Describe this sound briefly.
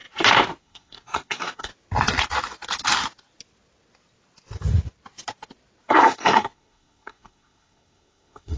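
Small cardboard boxes and packaging from an Arduino Starter Kit being opened and handled by hand: rustling, scraping and sliding of card.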